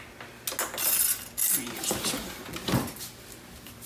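Small clicks and clinks of a metal tablespoon and a squeezed plastic lemon juice bottle as juice is poured into the spoon, with one sharper click about three seconds in.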